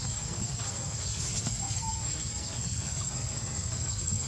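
Outdoor forest ambience: a steady high-pitched drone over a low rumble, with a few faint, short animal calls about two and four seconds in.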